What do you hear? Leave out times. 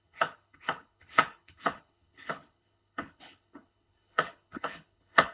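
Chef's knife slicing garlic cloves on a wooden cutting board.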